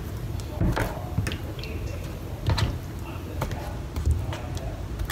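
Scattered light taps and clicks, spaced about a second apart, as raw pork steaks are handled and turned over on a plate.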